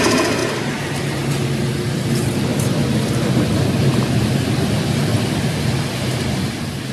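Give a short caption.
Metal lathe running, its tool cutting inside the centre bore of a truck axle shaft flange held in a four-jaw chuck: a steady machine drone with a whine of gears.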